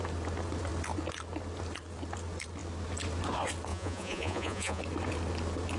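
Close-miked mouth sounds of someone chewing soft whipped-cream sponge cake: rapid wet clicks and smacks, over a steady low hum.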